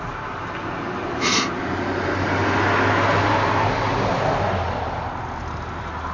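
A vehicle passing, its noise swelling and fading over about three seconds, with a single short sharp snap about one and a half seconds in.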